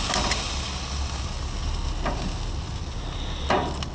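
Boiled, olive-oiled pig snout sizzling on a hot grill grate, with sharp metal clicks of stainless tongs against the grate, loudest about a third of a second in and near the end.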